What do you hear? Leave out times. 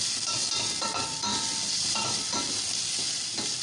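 Garlic, ginger and onion sizzling in hot oil in a stainless steel pot, with a wooden spatula stirring and knocking against the pot over and over; many of the knocks leave a short metallic ring.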